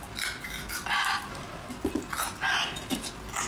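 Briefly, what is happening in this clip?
Papery skins being peeled off raw garlic cloves by hand: a dozen or so short, dry crackles and rustles, ending with a bite into a raw clove.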